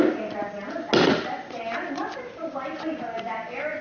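Trading cards being flipped through and handled by hand, with one sharp snap about a second in, over low background talk.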